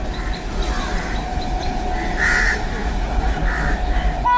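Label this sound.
crow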